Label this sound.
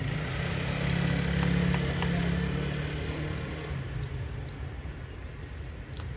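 vehicle engine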